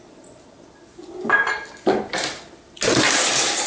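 A cardboard box being pawed and scraped by a cat on a tile floor. There are two short scrapes in the middle and a louder, longer rustling scrape in the last second.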